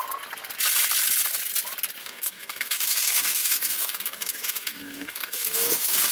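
Sheets of packing paper rustling and crinkling as they are handled, in irregular bursts.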